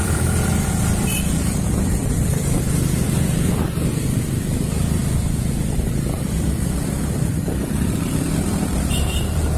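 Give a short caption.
Small motor scooter engines running on the move, a steady low drone with road and wind noise, heard from the back of a riding scooter.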